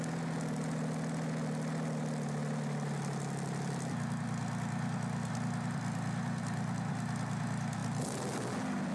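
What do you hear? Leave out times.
Rolls-Royce Meteor 27-litre V12 petrol engine running loudly on open stub exhausts.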